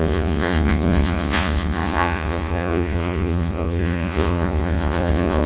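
A nail file rasping across fingernails in quick, repeated scraping strokes during a manicure.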